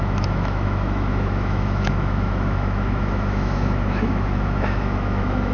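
Sanyo container refrigeration unit running steadily, its compressor and condenser fan giving a constant low hum with a thin steady higher tone, and a few faint clicks.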